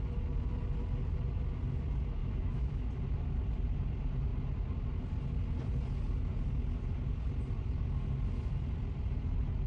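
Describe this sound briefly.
Tram cabin noise.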